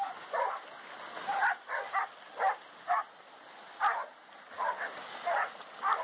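Dogs barking and yipping in quick, irregular bursts, about two a second, while they splash through shallow creek water.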